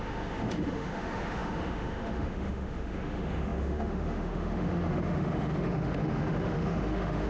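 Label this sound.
car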